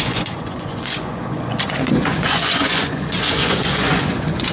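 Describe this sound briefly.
Aluminium foil crinkling and small metal clatters as a foil-lined baking tray is handled and slid into a countertop toaster oven.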